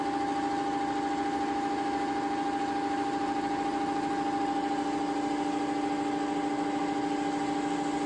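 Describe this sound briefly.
Richpeace computerized multi-head sewing and perforation embroidery machine running, its needle heads stitching a diamond quilting pattern into thick padding.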